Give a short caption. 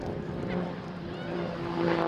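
Propeller-driven aerobatic display plane flying past.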